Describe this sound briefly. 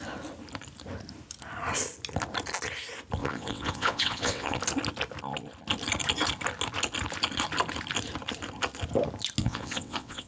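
Close-miked mukbang eating sounds: a person chewing a meal of squid innards.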